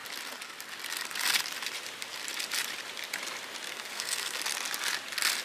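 Foil-lined Lay's potato chip packets crinkling and rustling as they are handled and emptied, with irregular crackles throughout.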